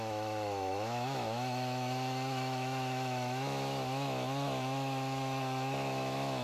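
Efco MT 6300 professional two-stroke chainsaw running at full throttle, cutting through a thick birch log along nearly the whole length of its bar. The engine pitch dips briefly about half a second in and wavers slightly a few more times, but the saw holds its revs under load and cuts evenly.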